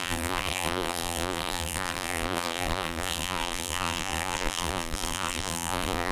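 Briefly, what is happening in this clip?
Close-miked biting and chewing of a crumbly green powdered sweet, a dense, unbroken run of crunchy clicks and crackles.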